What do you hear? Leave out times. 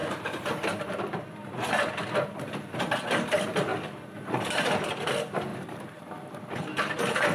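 Hydraulic rock breaker on a Cat tracked excavator hammering boulders: rapid, continuous pounding of the steel chisel against rock over the excavator's engine, with a few brief pauses in the later part.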